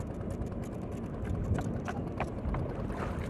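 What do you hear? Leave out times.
Water splashing and dripping as a bamboo-framed mesh fishing net is worked and lifted in shallow river water, with scattered small knocks over a steady low rumble.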